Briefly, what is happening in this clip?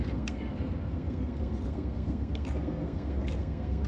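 Steady low rumble of a moving Indian Railways sleeper train heard from inside the carriage, with a few short sharp clicks and rattles.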